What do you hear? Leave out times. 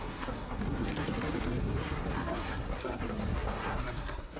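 Mountain bike riding fast down a rough gravel singletrack: tyres crunching over stones and the bike rattling with many sharp knocks, over a heavy low rumble.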